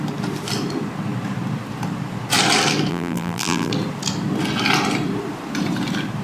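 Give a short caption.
Small plastic doll accessories (hair clips, brush, mirror, beaded necklace) clattering as they are lifted out of a cardboard box and set down on a hard surface. Irregular clicks and rattles.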